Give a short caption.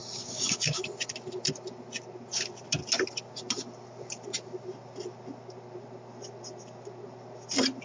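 Long-nose pliers and a new capacitor's wire leads clicking and scraping against the metal parts of a vacuum-tube radio chassis, in irregular small clicks and short scratches, over a steady low hum.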